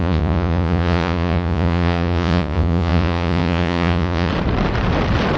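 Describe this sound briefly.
Heavy, steady wind rushing over the microphone of a rider on the move.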